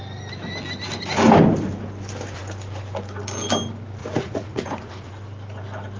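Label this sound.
cordless drill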